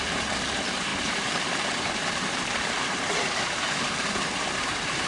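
Water from a pool's waterfall feature pouring steadily into the pool: an even, unbroken rushing splash.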